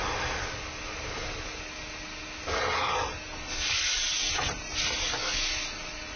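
A blue marker drawn along a plastic set square on paper, heard as a few short strokes of soft scratchy noise, the longest about four seconds in.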